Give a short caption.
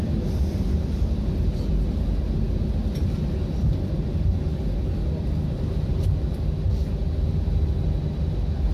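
Steady low rumble of an airliner's engines and rolling gear, heard inside the passenger cabin as it taxis after landing, with a few faint clicks.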